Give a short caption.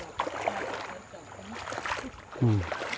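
Bare feet sloshing and splashing through shallow muddy floodwater in irregular steps.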